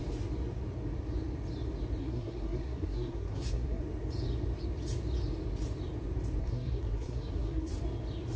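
Small birds chirping in short, sharp calls, many times and at irregular intervals, over a steady low rumble.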